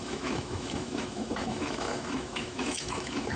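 Children chewing and biting food at a meal, with scattered small clicks of spoons and chopsticks against bowls.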